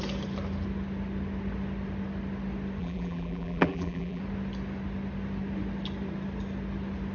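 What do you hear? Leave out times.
Steady low electric hum in a small room.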